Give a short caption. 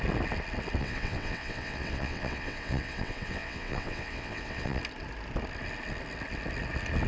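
Wind rushing over a bike-mounted camera's microphone.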